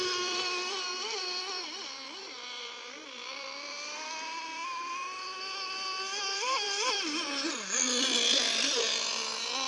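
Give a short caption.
Handmade wooden RC boat's small GO 0.28 nitro engine running at high revs, a high steady whine.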